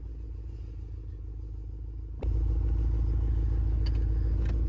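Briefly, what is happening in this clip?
Supercharged V8 of a Chevy C10 short bed: a steady low rumble heard inside the cab while cruising.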